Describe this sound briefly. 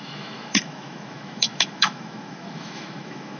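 About ten sharp, single clicks from a computer's keys or mouse as a document is paged through.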